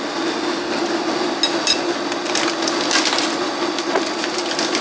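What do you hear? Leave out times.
Instant noodles boiling in a stainless steel pot on an induction cooktop, over a steady hum.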